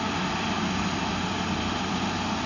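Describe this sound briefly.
Caterpillar 330C long-front excavator's six-cylinder diesel engine running steadily under hydraulic load as it digs and swings gravel.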